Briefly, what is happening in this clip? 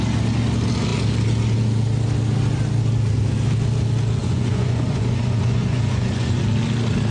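Car engine running loud and close.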